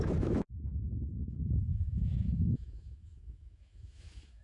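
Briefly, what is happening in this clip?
Wind buffeting a phone microphone.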